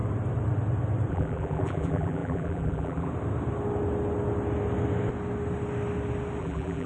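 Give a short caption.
Roll-on/roll-off ferry under way: the ship's engines droning steadily, with wind and sea rushing past.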